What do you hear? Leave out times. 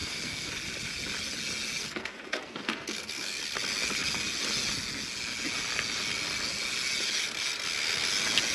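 Mountain bike rolling down a dirt singletrack: tyres running over dirt and loose rock, with the rear freehub's ratchet buzzing as the bike coasts.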